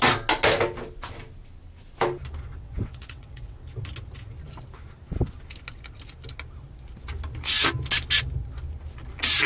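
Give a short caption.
Workshop assembly sounds: irregular knocks and clatter of metal parts being handled and set down.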